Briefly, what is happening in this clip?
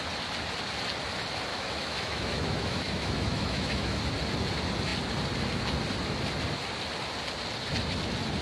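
Fountain water jets falling and splashing into a pool: a steady, rain-like hiss of water.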